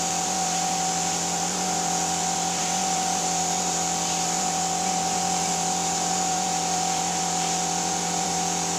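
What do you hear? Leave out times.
Paint spray gun and its air supply running steadily: a constant motor hum with a hiss of spraying air over it.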